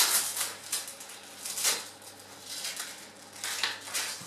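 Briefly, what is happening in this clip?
Hook-and-loop (Velcro) straps of a bike-antenna mount being pulled open and pressed down in several rasping tugs.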